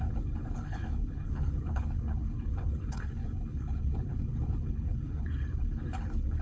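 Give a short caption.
A car's road and engine noise heard from inside the cabin while driving: a steady low rumble, with scattered light clicks and rattles.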